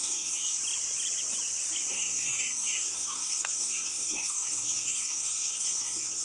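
Steady high-pitched insect chorus of crickets or cicadas, with scattered chirps beneath it and a single sharp click about three and a half seconds in.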